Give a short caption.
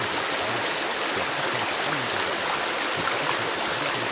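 Recorded river ambience: steady rushing and flowing water.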